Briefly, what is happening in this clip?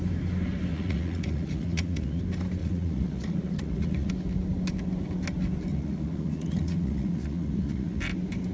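A steady low motor-like hum.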